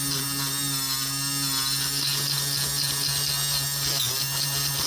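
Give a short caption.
Electric nail drill running with a 3/32" carbide cuticle-clean safety bit, a steady motor hum with a higher grinding sound that comes and goes as the bit works the nail at the cuticle.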